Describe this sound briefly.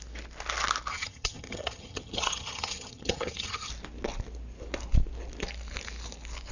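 Close-miked biting and chewing of a sheet of edible coloured paper.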